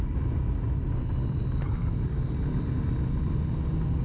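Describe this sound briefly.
Triumph Street Triple's three-cylinder engine under way, revs climbing and dropping again and again as the bike accelerates and backs off through the bends, over a steady rush of riding noise.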